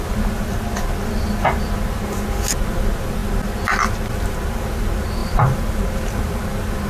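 A metal ladle clinking against a hot pot and a small bowl while serving broth and cabbage: four separate light clinks, the loudest a little after three and a half seconds in, over a faint steady hum.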